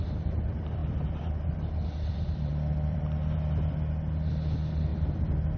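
Motorcycle engine running at a steady cruise, with wind and road noise on the rider's helmet microphone. The engine note firms up slightly about two seconds in.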